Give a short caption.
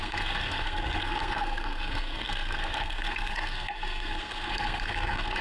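A mountain bike riding over a rough gravel track, recorded from a camera mounted on the bike: a steady, loud rush of tyre noise, rattle and wind with many small clicks and knocks from stones and the bike's parts.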